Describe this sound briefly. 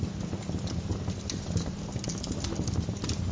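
Fire crackling, with irregular sharp pops and snaps over a steady low rumble.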